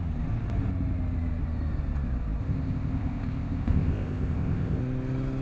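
Kawasaki Z800's inline-four engine under way, with constant wind noise. The engine note falls as the throttle is eased at the start and runs lower for a few seconds. About three and a half seconds in it steps up and holds steady, then drops again near the end.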